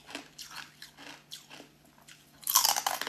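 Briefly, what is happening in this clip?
Thin flakes of white ice crackling and clinking as fingers stir and press them in a tray, with a few louder crunches.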